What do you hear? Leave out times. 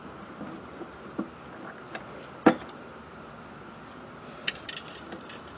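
Small metallic clicks and light rubbing from hands handling a guitar pickup's endpin jack and a pull-through wire at the endpin hole.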